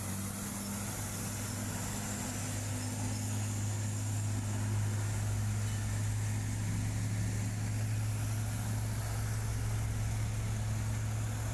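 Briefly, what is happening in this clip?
Heavy diesel truck engines running under load on a climb, one truck passing and another following: a steady, loud deep drone.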